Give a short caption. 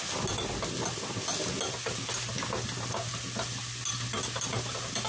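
Chopped onions sizzling in hot oil in a stainless steel pan, with a silicone spatula stirring them and knocking and scraping against the pan in many sharp clicks.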